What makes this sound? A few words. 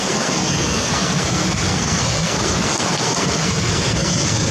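ambient noise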